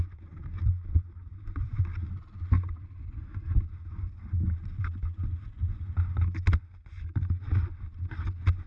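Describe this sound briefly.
Wind buffeting the microphone of a helmet-mounted action camera as a low, uneven rumble, with scattered knocks and rubbing from the helmet and camera being handled.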